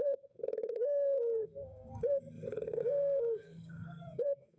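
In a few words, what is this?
dove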